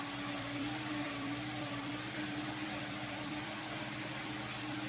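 Diesel engine of a Mitsubishi Canter truck loaded with oil palm bunches, running steadily under load as it pulls up a muddy slope.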